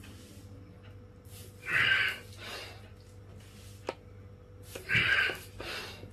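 A man's forceful breathing during yoga exercise: two loud, sharp hissing exhalations about three seconds apart, each followed by a softer breath, over a steady low hum, with a single small click between them.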